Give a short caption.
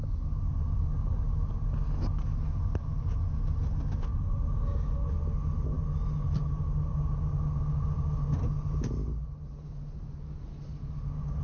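2004 GMC Savana 3500's 6.0-litre V8 idling steadily with a low rumble.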